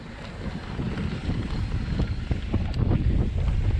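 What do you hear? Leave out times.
Wind buffeting the microphone of a mountain bike's on-board camera, over the rumble of knobby tyres rolling down a dry dirt trail. A few sharp clicks and rattles from the bike come through.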